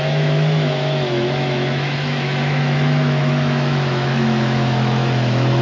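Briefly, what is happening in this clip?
Modified pulling tractor's several supercharged engines at full throttle under load, pulling the brake sled: a loud, steady drone that holds its pitch.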